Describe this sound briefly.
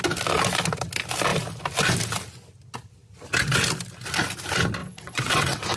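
Irregular rustling, scraping and light knocks of gloved hands rummaging through dry debris on an old car's rear floor.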